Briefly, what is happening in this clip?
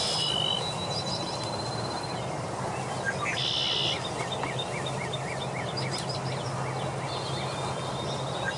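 Outdoor spring woodland-edge ambience: small birds singing and calling.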